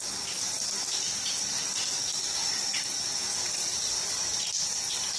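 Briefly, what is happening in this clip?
Shower spray running onto shoes and a wet floor.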